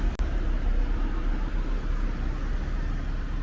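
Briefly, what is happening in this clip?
Road traffic on a city street: cars passing with a low rumble.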